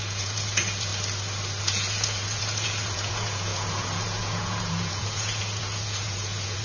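Ripe plantain slices sizzling steadily as they fry in a frying pan, with a few light clicks of a fork turning them over. A steady low hum runs underneath.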